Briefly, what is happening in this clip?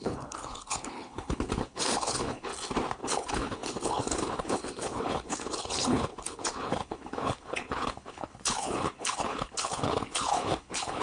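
Close-miked biting and chewing of frost-covered ice balls.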